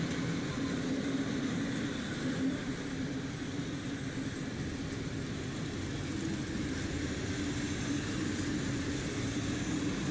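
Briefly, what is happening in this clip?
Freight train passing the level crossing: a loud, steady rolling noise of wagons on the rails.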